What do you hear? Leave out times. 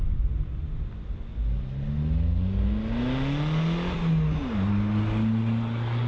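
Audi car accelerating hard toward and past.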